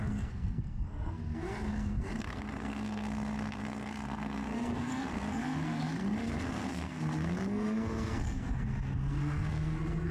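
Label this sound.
race car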